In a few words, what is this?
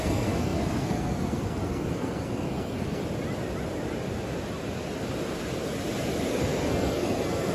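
ocean surf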